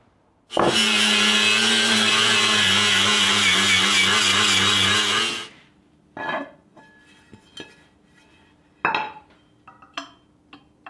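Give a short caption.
Angle grinder grinding the inside of a forged steel skillet.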